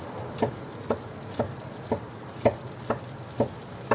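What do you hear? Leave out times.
Metal spoon stirring grated onion sautéing in oil in a frying pan, over a low sizzle.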